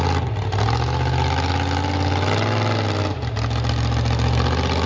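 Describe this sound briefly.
Built V8 engine of a Dodge Ram mega mud truck being revved over and over.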